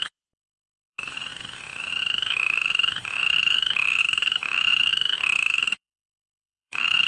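A male toad calling, its throat puffed out: a high, rapid trill made of a string of phrases, each rising slightly in pitch. The trill is heard briefly at the start, runs for nearly five seconds from about a second in, then returns briefly near the end, cutting off suddenly into silence each time.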